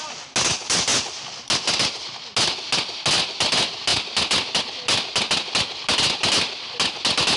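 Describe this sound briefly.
A line of semi-automatic pistols firing at once, many shooters together.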